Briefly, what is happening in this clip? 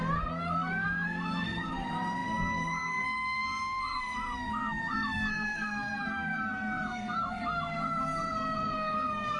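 Several fire engine sirens sounding together.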